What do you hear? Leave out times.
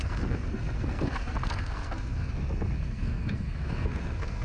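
Mountain bike descending a dry, rocky dirt trail: wind buffeting the action-camera microphone, with tyres crunching over dirt and stones and frequent rattles and knocks from the bike over rough ground.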